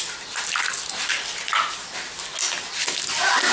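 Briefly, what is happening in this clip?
Clear slime being stretched and kneaded by hand on a table: a run of wet clicks and small pops.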